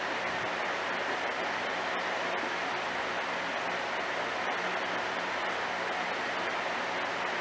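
Aquarium filter running: a steady rush of water with a faint low hum underneath.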